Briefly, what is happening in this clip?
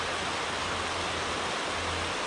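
Steady rushing of river water pouring over a concrete weir and breaking into foaming standing waves at its foot.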